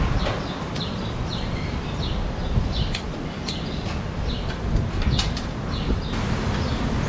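Wire strippers working on thin electrical wires as they are stripped and spliced, giving sporadic light clicks and handling rustle over a low rumble, with a few faint high chirps in the background.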